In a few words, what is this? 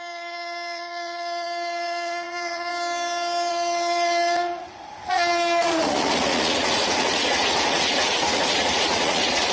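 train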